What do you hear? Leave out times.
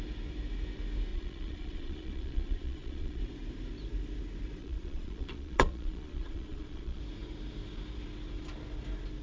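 Cabin sound of a DB Class 612 diesel multiple unit under way: a steady low rumble of its diesel engines and running gear.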